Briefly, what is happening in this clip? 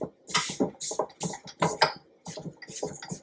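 Spatula scraping and knocking against the inside of a stainless steel stand mixer bowl while working thick buttercream frosting loose from the bottom: a quick, irregular run of short scrapes and taps.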